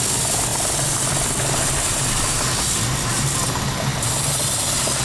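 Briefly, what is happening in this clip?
Steady low drone of a large ship's engines under way, over an even hiss.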